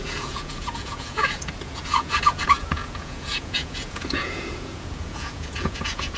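Cotton bud rubbing over the painted plastic of a scale model aircraft, wiping off a dried weathering wash in short, irregular scratchy strokes, with a louder cluster about two to three seconds in.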